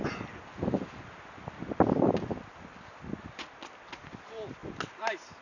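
Boxing gloves landing a quick run of punches on a sparring partner's raised gloves, heard as a series of short sharp smacks. Near the end a voice shouts "Дай!" ("Give it!") to urge the puncher on.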